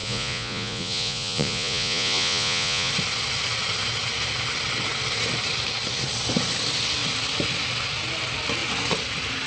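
A steady sizzle from a pan of wet amla and sugar cooking down for syrup, with a few light clicks and scrapes of a metal slotted spoon against the steel pan as the fruit is stirred slowly.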